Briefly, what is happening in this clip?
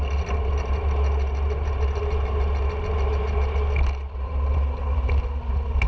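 Steady, heavy wind rumble on an action camera's microphone as a mountain bike speeds down an asphalt road, with a faint steady whir from the rolling bike underneath.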